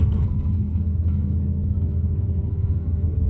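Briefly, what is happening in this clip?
Cabin noise of an Airbus A350-1000 on its takeoff roll: a steady low rumble from its Rolls-Royce Trent XWB engines and wheels on the runway, with a humming tone that steps gradually lower in pitch.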